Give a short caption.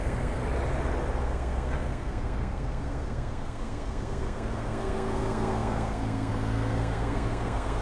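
Mountain bus on the move: its diesel engine runs steadily under a constant rush of road and wind noise.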